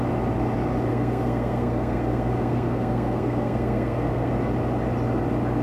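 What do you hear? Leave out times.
A steady low mechanical hum, as of a running room appliance.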